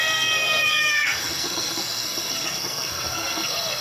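A rooster crowing: the held end of its call, which drops off a little over a second in. Under it runs a steady, high insect drone.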